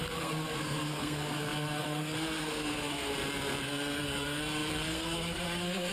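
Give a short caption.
PRD two-stroke kart engine at race pace, heard onboard.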